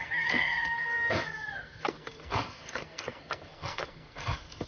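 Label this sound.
rooster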